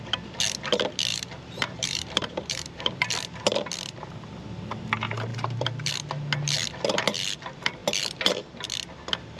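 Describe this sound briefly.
Hand socket ratchet clicking in short, irregular runs as a tight, threaded sensor is slowly backed out of the engine with an extension.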